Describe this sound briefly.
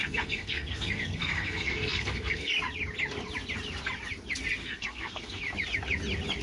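A flock of young broiler chicks peeping continuously, many short falling chirps overlapping.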